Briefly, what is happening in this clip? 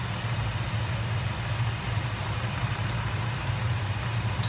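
A steady low hum.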